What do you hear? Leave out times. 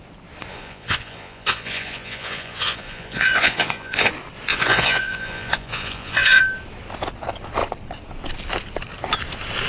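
Small metal hand trowel and pointed steel digging tool scraping and chinking against gravel and stones in dry, stony soil: a busy run of sharp clicks and scrapes with an occasional brief metallic ring.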